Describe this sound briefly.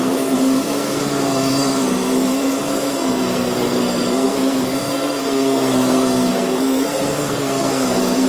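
Hoover WindTunnel Air Lift upright vacuum cleaner running on carpet while pushed back and forth: a steady motor whine.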